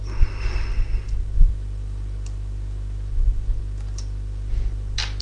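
Computer keyboard keystrokes and clicks in three short clusters, with dull knocks, over a steady low hum.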